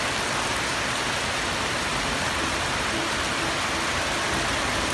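Steady rain falling on pavement and surfaces, an even hiss with no breaks.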